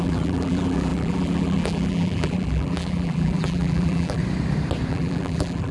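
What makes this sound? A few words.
clicks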